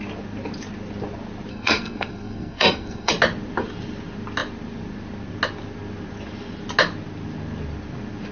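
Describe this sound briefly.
Metal fork and spoon clinking and tapping against a shared plate of rice and stew: sharp clicks at irregular intervals.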